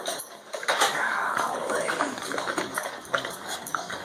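Great Dane puppies eating treats off a hard floor: wet chewing and snuffling, with scattered sharp clicks.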